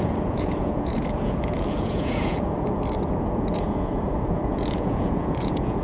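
Fishing reel being worked against a snagged line: scattered short clicks and scrapes from the reel over a steady low rumble.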